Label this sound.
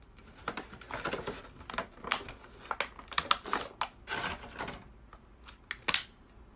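plastic figure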